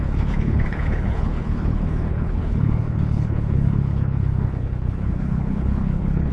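Motorcycle engine running steadily under way, with road noise; the engine note drops a little about two and a half seconds in.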